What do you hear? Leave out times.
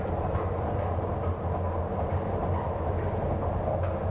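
L&T Systems compact roller coaster train rolling out of the station and being hauled up the lift hill: a steady mechanical rumble of the lift and wheels on steel track.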